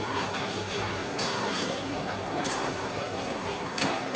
Berlin, Kreuzberg, Bergmannstraße - Marheineke-Halle
walking along various shops, stalls and imbisses at the Marheineke-Halle. distinct hum of ventilation units fills the main area of the hall. clutter of plates, shop assistants offering goods, warping purchased items, encouraging customers to take a look at their products.